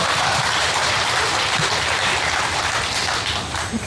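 Audience applauding: a dense patter of many hands clapping that thins and fades toward the end.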